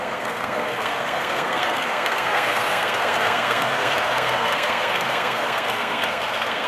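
OO gauge model train, a Hornby Class 60 diesel locomotive hauling tank wagons, running on a circuit of track: a steady rolling whirr of motor and wheels on the rails, swelling a little around the middle as the wagons pass closest.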